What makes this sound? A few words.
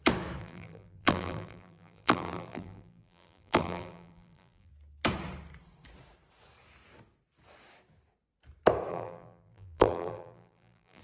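carpet tools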